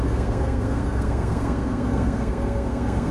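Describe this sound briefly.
Opel Blazer at highway speed, about 100 to 110 km/h, heard from inside the cabin: a steady drone of engine, tyre and wind noise.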